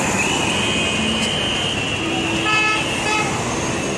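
Road traffic noise with a vehicle horn honking about two and a half seconds in, followed by a shorter, quieter toot.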